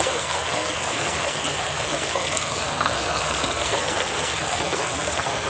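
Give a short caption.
Small, shallow stream running fast over riffles, a steady rushing of water.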